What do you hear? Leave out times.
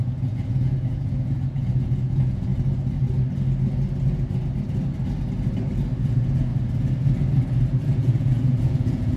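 A 1973 Ford Mustang's 351 Cleveland V8, stroked to 408 cubic inches, running at a steady idle through stainless headers and dual exhaust, a low even rumble.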